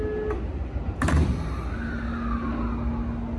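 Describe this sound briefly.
Tokyo Metro 15000-series electric train at a station platform.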